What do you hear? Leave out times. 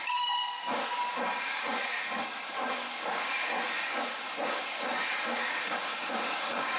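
Southern Railway King Arthur class 4-6-0 steam locomotive 30777 Sir Lamiel pulling away with a train.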